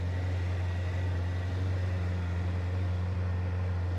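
Suzuki GSF600 Bandit Mk1's air/oil-cooled inline-four engine idling steadily, just after being started.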